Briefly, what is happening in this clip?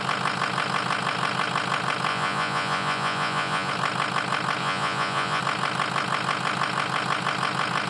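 Diesel engine idling cold with a steady, fast rhythmic tick-knock running through it, which the owner suspects is a bad lifter or valve.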